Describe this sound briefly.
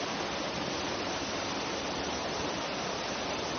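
Steady rush of a mountain waterfall cascading down a rock face, an even hiss that does not change.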